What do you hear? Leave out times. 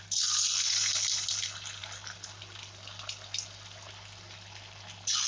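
Hot oil in a steel kadai sizzling as balls of spinach batter for bondas are dropped in by hand.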